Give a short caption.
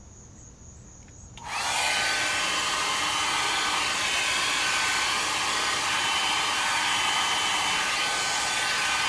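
Handheld electric hot-air blower switched on.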